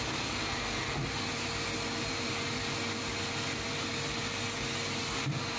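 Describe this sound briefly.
Vacuum cleaner running steadily as its hose and wand work over a tiled floor, a constant rush of air with a steady motor whine.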